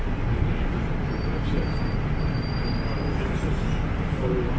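Steady low rumble and hum inside a Toronto Rocket subway car standing at a station with its doors open, the car's ventilation and onboard equipment running, with faint high-pitched whines in the middle.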